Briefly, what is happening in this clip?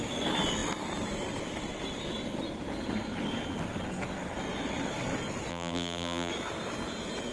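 Battery-powered plastic toy trains running on plastic track: the steady noise of their small motors and wheels going round the circuit.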